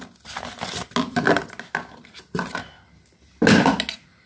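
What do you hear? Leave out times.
A small cardboard accessory box being opened and emptied by hand: rustling and tearing of card and packaging.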